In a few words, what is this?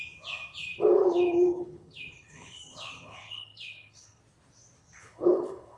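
bird, dog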